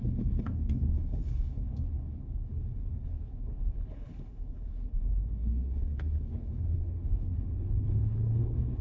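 Car driving, heard from inside the cabin: a steady low engine and road rumble, with a few short clicks.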